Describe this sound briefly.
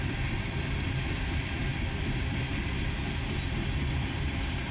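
Train of empty coal hopper cars rolling past, a steady, continuous rumble of wheels on rail with no breaks or sudden sounds.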